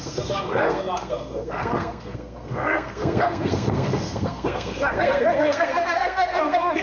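Indistinct shouts and yells from wrestlers and a small crowd, with a few sharp smacks of strikes landing.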